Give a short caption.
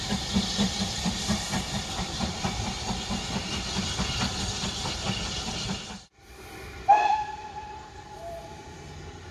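Steam locomotive, BR Standard Class 4 tank 80097, passing close with a loud hiss of steam.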